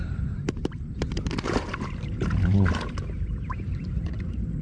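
Caught snakeskin gourami being put into a water-filled keeper bucket: a run of sharp wet slaps and splashes about a second in, over a steady low rumble.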